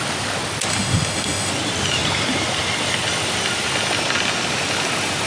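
Soft steady hiss of wind and rippling water around a kayak, with one sharp click about a second in and a fainter one just after.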